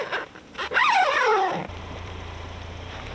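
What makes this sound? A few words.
dog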